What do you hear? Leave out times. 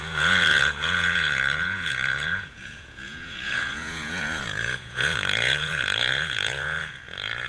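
Motocross bike engine revving hard as it rides across sand, its pitch climbing and dropping again and again with throttle and gear changes, over a steady high whine.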